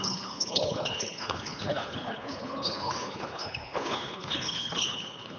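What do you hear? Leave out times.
Live basketball game on a hardwood gym floor: sneakers squeak in short, repeated chirps, the ball bounces, and players call out to each other.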